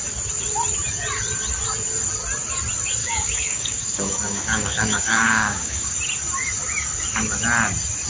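Steady high-pitched insect chorus with scattered bird chirps, and a drawn-out distant animal call about halfway through and again briefly near the end.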